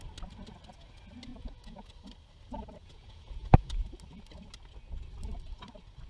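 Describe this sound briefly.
Aluminium pot lid and spoon clanking against a metal cooking pot as the pot is uncovered and its contents stirred.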